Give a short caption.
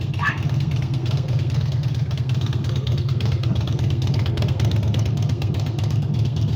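Air-cooled motorcycle engine idling steadily. A dog barks in short bursts of two or three several times over it.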